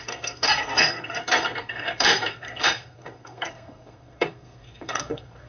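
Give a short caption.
Metal hardware clinking and clanking as bolts and clamps are fitted to an angle plate to hold a Harley knucklehead engine case for milling.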